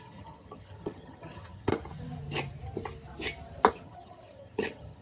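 A metal spoon scraping and knocking against a metal kadhai as spice masala frying in oil is stirred, about seven strokes with the loudest just before three and a half seconds in, over a sizzle.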